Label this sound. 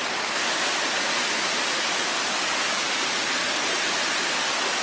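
waterfall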